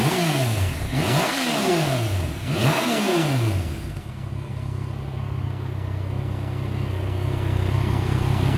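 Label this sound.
motorcycle engine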